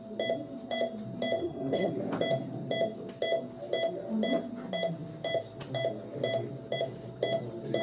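Bedside patient monitor beeping with each heartbeat: short, evenly spaced beeps about two a second, a pulse near 120 a minute.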